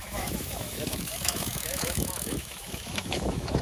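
Wind buffeting the microphone in a fluctuating low rumble, with faint spectators' voices and a few light clicks over it.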